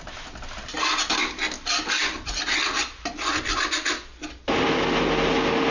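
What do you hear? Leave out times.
Hand scrubbing and scraping with a rag or brush on baseboard and floor.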